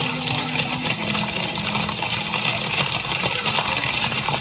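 Vehicle engine running steadily, a continuous low hum with road or wind noise over it.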